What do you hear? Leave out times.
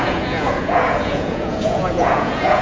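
A dog yipping and whining a few times, with people talking in the background.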